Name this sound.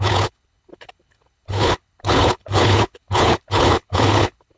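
sewing machine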